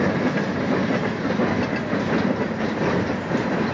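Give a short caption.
Freight cars of a Norfolk Southern train rolling past close by: a steady rumble of steel wheels on rail with clickety-clack from the wheel sets.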